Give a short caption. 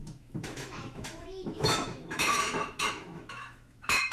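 Dishes and cutlery clinking and clattering as they are handled, with a man's wordless singing.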